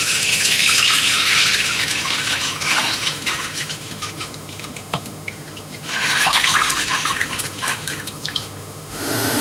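Thick liquid from fermented chili pepper mash poured from a bowl through a metal mesh sieve into a pan, splashing and trickling, in two spells with a quieter gap between them. Near the end it gives way to a steady hiss.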